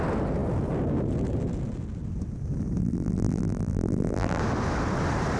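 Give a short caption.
Loud freefall wind rushing and buffeting over an action camera's microphone during a skydive, dipping briefly a few times.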